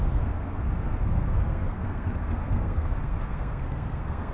大佳河濱公園, Taipei City - walking in the Park
walking in the Park, Traffic Sound, Sound from highway, Holiday, Sunny mild weather, Birds singing, Binaural recordings, Zoom H4n+ Soundman OKM II